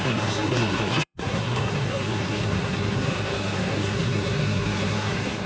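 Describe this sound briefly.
International Harvester 444 diesel tractor engine running steadily just after a cold start with glow plugs.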